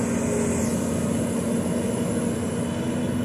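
Heavy diesel truck engine labouring steadily under load, hauling loaded sugarcane trailers up a steep dirt grade: a constant engine drone at one pitch.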